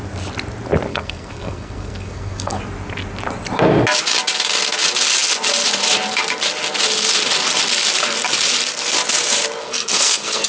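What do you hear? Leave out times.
Aluminium foil and thin plastic bags crinkling and rustling as takeaway food is unwrapped, with takeaway containers handled on the table.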